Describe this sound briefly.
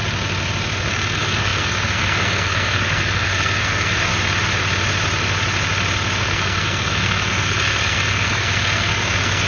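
A steady, unchanging engine drone with a low hum.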